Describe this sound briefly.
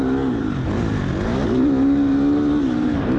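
KTM 350 SX-F single-cylinder four-stroke motocross engine under hard riding, its pitch rising and falling again and again as the throttle is opened and closed.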